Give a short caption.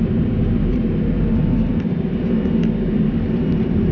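Steady rumble and hum of a BAe 146-family jet airliner heard from inside the passenger cabin while it stands still.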